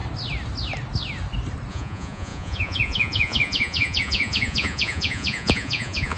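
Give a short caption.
A songbird singing: a string of falling whistled notes.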